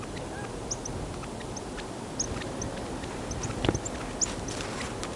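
Small winter songbirds calling: many short, high chips and twitters scattered throughout, with a few sharper clicks about two thirds of the way in.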